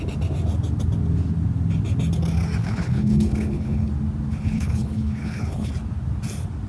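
Black Sharpie permanent marker scratching across paper in a run of short strokes, as a drawing is inked. A low steady hum sounds for a few seconds in the middle.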